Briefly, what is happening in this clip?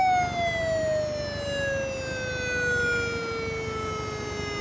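Very old laptop hard drive making strange noises as the laptop starts.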